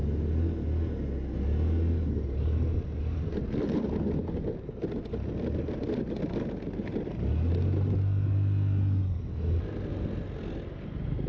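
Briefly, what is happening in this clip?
Car engine and road noise heard from inside the cabin, the engine revving up and easing off as the car drives.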